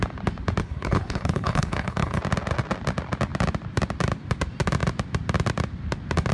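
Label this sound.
fireworks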